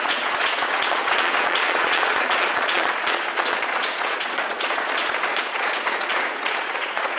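Audience applauding: many people clapping together in a dense, loud patter that starts to fade near the end.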